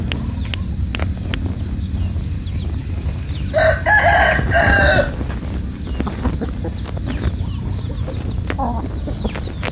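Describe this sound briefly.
Chickens clucking.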